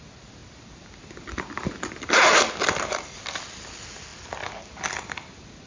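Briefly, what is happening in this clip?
Slime topped with foam beads and sprinkles crunching and crackling as plastic toys are pressed into it and lifted away.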